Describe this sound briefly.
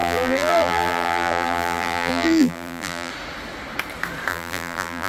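Voices calling out across an indoor ice rink during a youth hockey game, over a steady arena hum.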